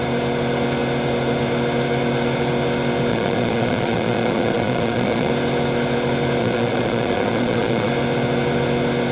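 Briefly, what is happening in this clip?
A steady, faint hum made of several held tones, like running machinery or mains hum.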